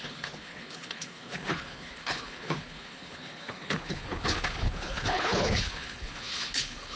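Scattered clicks, light knocks and rustling from hands fishing wiring through a pickup's engine bay, busier and louder from about four and a half to six seconds in.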